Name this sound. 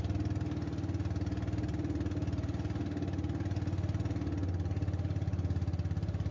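boat engine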